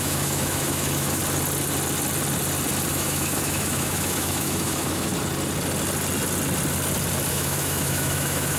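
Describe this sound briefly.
Kubota ER447 combine harvester running steadily while cutting and threshing rice: a constant engine hum with a hiss of machinery over it.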